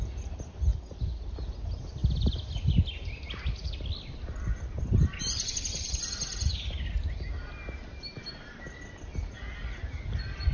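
Songbirds chirping and singing, with a short high chirp repeating over and over and a louder rapid trill about halfway through, over the low thud of a walker's footsteps on the road.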